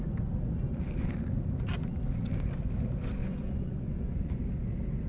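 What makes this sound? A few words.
engine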